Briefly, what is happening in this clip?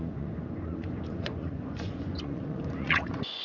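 Pedal-drive kayak backing up: water sloshing around the hull with a few sharp clicks from the drive and gear.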